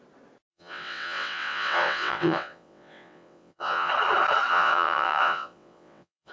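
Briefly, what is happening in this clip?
A man taking deep, noisy breaths in and out through a wide-open mouth as a postural breathing exercise.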